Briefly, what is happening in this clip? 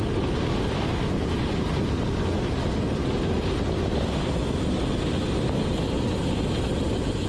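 Steady wind rumble buffeting the microphone of a handlebar-mounted action camera during a fast road-bike descent.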